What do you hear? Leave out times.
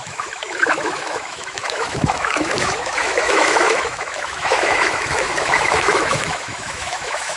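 River water splashing and sloshing as a person wades and handles a bamboo fish trap in a shallow stream. The splashes come in irregular bursts with a few sharp knocks.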